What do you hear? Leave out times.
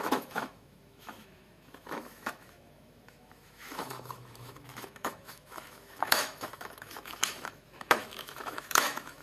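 Plastic blister packaging of a children's stamp set crinkling and crackling as it is handled and opened, with irregular sharp clicks of the plastic stamps and caps being pulled free.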